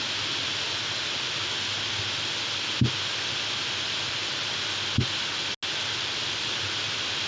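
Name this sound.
computer mouse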